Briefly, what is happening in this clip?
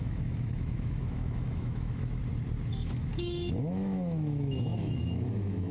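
Sport motorcycle engines idle steadily.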